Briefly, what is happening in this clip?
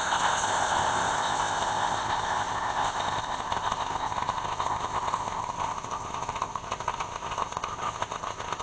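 Bosch Tassimo pod coffee machine brewing: its pump runs with a buzzing rattle as it forces hot water through the coffee T-disc into the cup.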